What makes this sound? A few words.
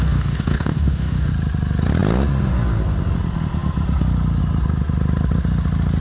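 motorcycle engine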